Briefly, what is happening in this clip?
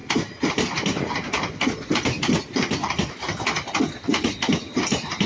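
Class 350 Desiro electric multiple unit running past at the platform, its wheels making a fast, dense clatter over the rail joints and pointwork.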